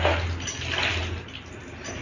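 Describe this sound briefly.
Hand squishing chicken pieces through a thick yogurt and spice marinade in a steel plate: irregular wet squelches with light clicks.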